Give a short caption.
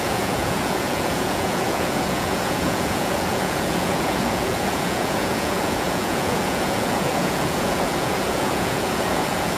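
A waterfall rushing steadily: a constant, unbroken noise of falling water.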